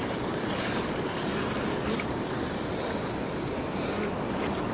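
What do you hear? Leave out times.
Steady rush of river water with wind buffeting the microphone, and a few faint clicks here and there.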